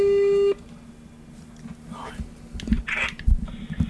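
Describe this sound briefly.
Telephone ringback tone.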